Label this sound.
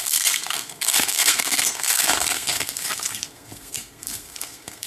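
foil wrapper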